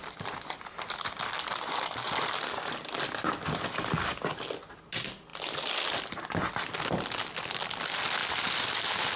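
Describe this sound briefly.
Clear plastic packaging bags crinkling and rustling in stretches as keyboard accessories are handled and laid out, with a few sharp knocks in between.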